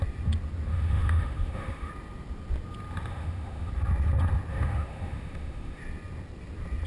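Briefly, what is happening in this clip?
Wind rumble on a body-worn action camera's microphone, with scattered clicks and knocks from skis and poles shifting on snow.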